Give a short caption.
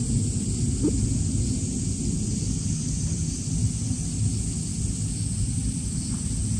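Stray cat purring steadily while being stroked, a low continuous rumble, with a steady high-pitched hiss behind it.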